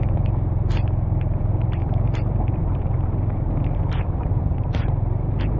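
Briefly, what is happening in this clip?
Motorbike engine running steadily at low revs while the bike rides over a rutted, muddy dirt track, with scattered sharp knocks and rattles.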